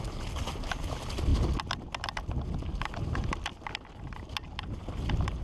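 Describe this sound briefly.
Fully rigid Redline Monocog singlespeed mountain bike rattling and knocking as it rolls fast over a rough dirt trail, heard through a helmet camera's microphone.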